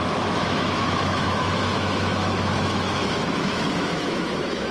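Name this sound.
diesel locomotive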